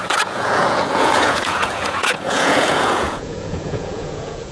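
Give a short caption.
Skateboard wheels rolling on concrete.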